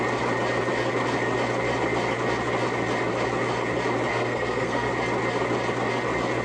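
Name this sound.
metal lathe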